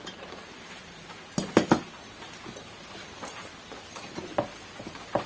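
Eating sounds from a meal of rice taken by hand from a steel plate: a few sharp clicks and smacks, the loudest pair close together about two seconds in, with softer ones later.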